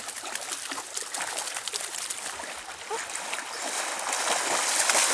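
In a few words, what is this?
dog swimming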